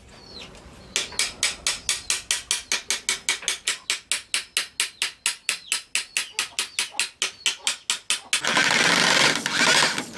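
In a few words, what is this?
power tools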